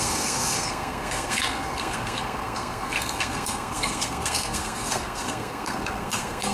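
Plastic support material being peeled and snapped off a freshly 3D-printed part by hand: a soft scraping hiss at first, then faint, irregular small clicks and crackles. A faint steady hum runs underneath.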